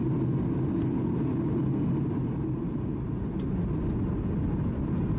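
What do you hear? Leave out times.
Steady engine and airflow rumble inside the cabin of a Boeing 737 MAX 8 with CFM LEAP-1B engines.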